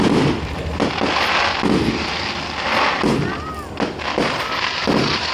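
Aerial fireworks going off: about ten sharp bangs at irregular spacing, some in quick pairs, with a crackle between them.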